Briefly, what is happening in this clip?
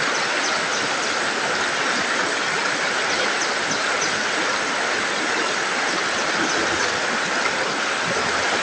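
A forest stream running over rocks: a steady, even rush of water.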